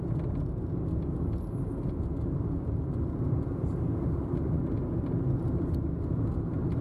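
Steady low rumble of a car driving at highway speed, heard from inside the cabin: tyre and engine noise.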